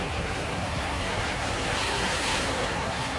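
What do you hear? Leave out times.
A car wading through deep floodwater: a steady rushing and splashing of water thrown up beside the wheels, over the low hum of the engine.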